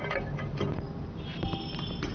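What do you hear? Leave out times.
Stainless steel tiffin box lid being fitted and pressed shut: a few light metallic clicks and taps.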